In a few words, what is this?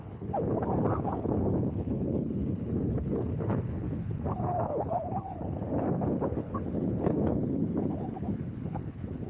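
wind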